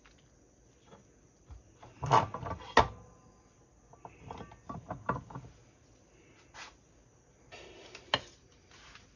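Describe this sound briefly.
Metal parts of a hydraulic steering cylinder knocking and clattering as the chrome rod and piston are handled at a workbench.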